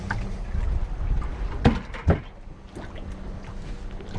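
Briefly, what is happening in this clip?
Wind buffeting the microphone over the low rumble of water around a small fishing boat at sea, with a faint steady hum.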